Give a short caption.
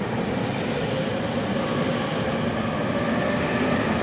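Electric commuter train pulling away and speeding up, its traction motors whining in several tones that climb in pitch.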